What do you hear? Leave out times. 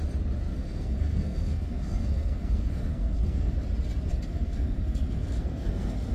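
Freight cars of a mixed freight train rolling past: a steady, loud rumble of steel wheels on the rails, with clicks as the wheels pass over rail joints.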